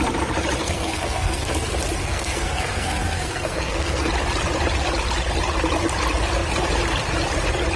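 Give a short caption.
Shallow creek trickling and splashing over a small cascade of rocks, a steady running-water sound.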